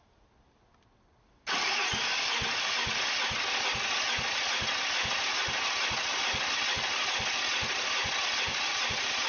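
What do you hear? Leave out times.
Nissan VQ35HR 3.5-litre V6 cranked over on its starter for a compression test of cylinder four.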